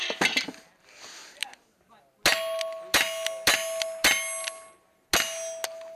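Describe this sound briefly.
.22 rimfire gunfire at steel targets.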